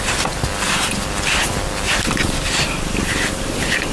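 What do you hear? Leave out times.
Domestic cat purring close to the microphone, with soft irregular rustles as its fur rubs against it.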